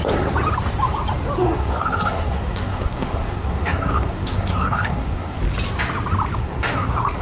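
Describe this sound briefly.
Domestic turkeys giving short high calls at intervals while being fed at a fence.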